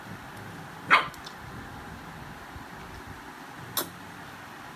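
A pet dog barks once, a single short bark about a second in. A fainter, sharper tick follows about three seconds later.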